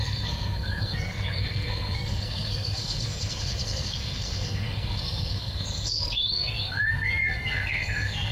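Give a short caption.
Songbirds singing in a rural dusk chorus: several birds trading short, varied, warbling phrases.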